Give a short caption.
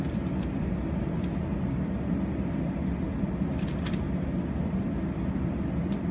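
Airbus A321's jet engines idling, heard inside the cabin as a steady low rumble with a faint held hum.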